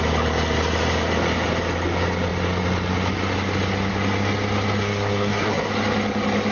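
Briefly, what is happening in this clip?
Caterpillar 3306B six-cylinder turbo diesel of a Joy 850 cfm air compressor running under load.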